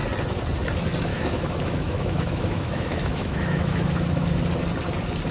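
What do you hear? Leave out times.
Prawn masala cooking in a pan, a steady crackling, bubbling sizzle, with a low steady hum underneath.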